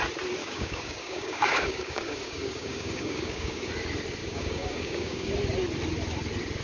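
Water moving around a small wooden canoe under a low steady rumble, with a few short sharp sounds near the start and one about one and a half seconds in.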